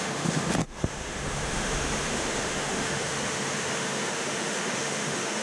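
Steady rushing hiss of aquarium water flow and filtration with a faint low hum, broken under a second in by a sharp knock and a smaller one just after.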